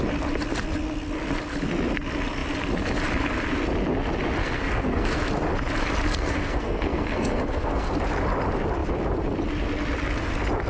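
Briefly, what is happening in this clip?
Wind buffeting the camera microphone and tyres rolling over a dry dirt track on a moving mountain bike, with a steady hum underneath.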